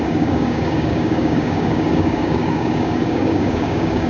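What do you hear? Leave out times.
Motorcycle engine of a motorodillo, a home-built rail trolley, running steadily as the trolley rolls along the rails, with a few isolated sharp clicks from the track.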